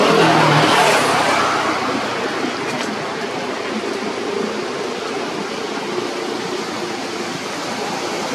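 Steady outdoor background noise, louder for the first second or so and then an even hiss.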